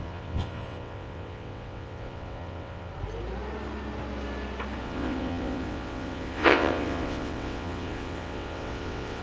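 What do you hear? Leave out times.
CAT 309 excavator running with an RDM34EXH disc mulcher: a steady engine and spinning-disc drone whose low end shifts a few times with the load, broken by scattered sharp cracks as the disc strikes wood.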